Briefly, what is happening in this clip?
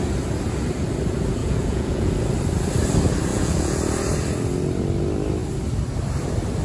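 Sukhoi Superjet 100's twin SaM146 turbofans at takeoff power during the takeoff roll.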